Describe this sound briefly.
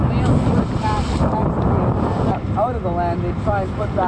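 Wind buffeting the microphone over the steady noise of a boat running on choppy water.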